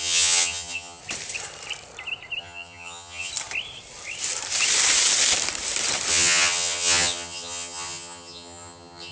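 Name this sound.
wood and brush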